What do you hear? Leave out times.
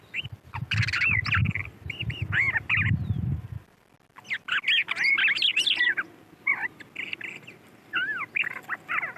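Crested lark singing.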